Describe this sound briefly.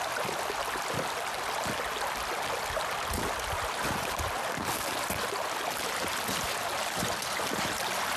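Shallow mountain stream running steadily over a rocky gravel bed. A few sharp clicks of stones knock together underfoot.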